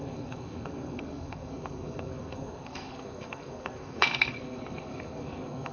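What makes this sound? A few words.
insects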